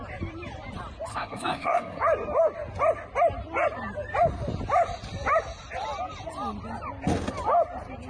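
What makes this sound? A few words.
dog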